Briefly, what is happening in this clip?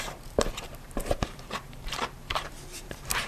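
Silicone spatula scraping thick Oreo cheesecake filling out of a container, with irregular scrapes and taps as the filling slides into the pie dish.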